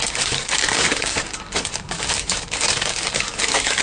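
Clear polythene kit bag crinkling irregularly as hands handle and open it to get the clear plastic parts out.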